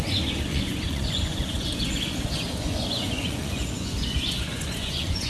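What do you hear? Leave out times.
Outdoor ambience: a steady low rumble under many short, high bird chirps scattered throughout.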